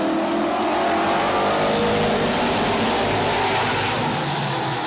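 A pack of Late Model Sportsman stock cars racing past, several engines overlapping with their pitches rising and falling. The sound swells to its loudest about two seconds in and eases slightly near the end.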